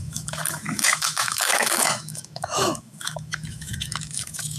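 Crinkly plastic toy packaging being handled and torn open, in a few short crackling bursts, loudest about one to two seconds in, then fainter rustles and clicks.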